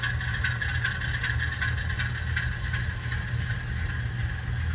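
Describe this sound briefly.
Atlas ALCO HO scale diesel locomotive's factory sound decoder playing a steady low diesel engine sound through its small speaker, with a light, fast rattle of model freight cars rolling slowly along the track.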